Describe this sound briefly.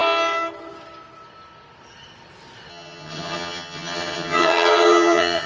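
NJ Transit ALP-46 electric locomotive's multi-tone air horn sounding long, long, short, long, the standard grade-crossing signal, louder with each blast as the train approaches. The rumble of the train's wheels on the rails swells under the last two blasts.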